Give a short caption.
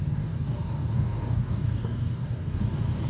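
Steady low outdoor rumble, like distant road traffic.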